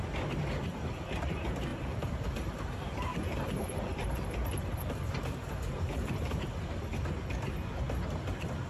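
A narrow-gauge train rolling on the rails: a steady low rumble with scattered clicks and knocks from the wheels and cars.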